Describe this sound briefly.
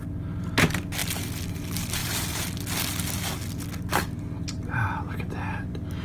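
Packaging crinkling and tearing as a new folding knife is unwrapped, with a few sharp clicks along the way.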